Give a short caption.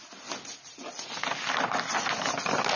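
Paper pages of handwritten notes being turned and handled.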